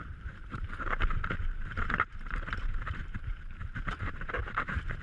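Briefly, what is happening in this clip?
Downhill mountain bike rattling fast over a rough, rocky dirt trail: tyres on loose dirt and stones, with many sharp knocks and clatters from the bike over bumps and a low wind rumble on the microphone. A steady high buzz runs under it.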